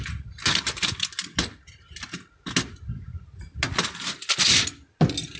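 Irregular sharp plastic clicks and clacks as keycaps are pried and popped off an old Logitech PS2 internet keyboard with a screwdriver, with the loudest clack about three-quarters of the way through.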